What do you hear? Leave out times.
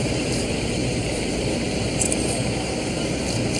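Steady rumble of city street traffic.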